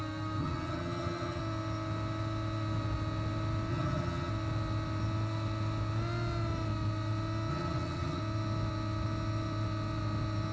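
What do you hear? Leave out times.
EHang Ghost quadcopter's motors and propellers humming steadily as it hovers and descends, heard through its own onboard camera.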